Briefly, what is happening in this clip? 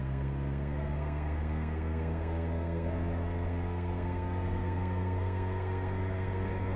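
Suzuki GSX-R 750's inline-four engine under way.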